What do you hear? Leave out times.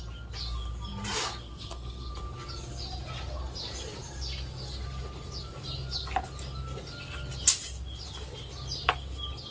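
Irregular scrapes and knocks of a shovel working a sand pile, with birds chirping and a low steady hum underneath.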